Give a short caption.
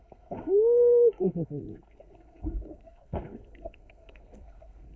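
Muffled underwater sound through a submerged camera.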